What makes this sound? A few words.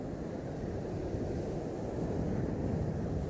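ocean surf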